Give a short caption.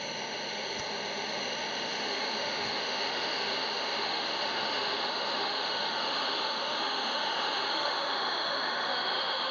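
RC Claas Xerion 5000 model tractor (a rebuilt Bruder model) driving through snow, its drive motors and gears giving a steady whine.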